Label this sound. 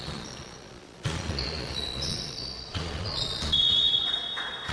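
basketball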